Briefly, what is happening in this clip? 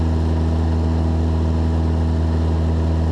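Jabiru J170's four-cylinder Jabiru 2200 engine and propeller droning steadily in cruise, heard inside the cabin.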